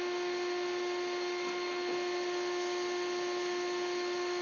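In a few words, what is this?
sandblaster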